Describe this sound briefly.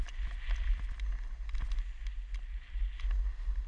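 Wind rumbling on a helmet-mounted camera's microphone while a snowboard slides and scrapes over snow.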